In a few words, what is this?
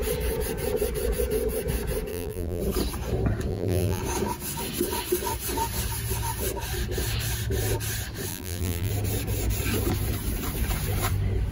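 cloth rubbing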